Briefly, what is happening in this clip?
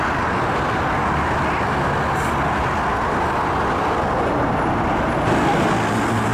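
Rubber-tyred Santiago Metro train running along an open-air track: a loud, steady rush of running noise.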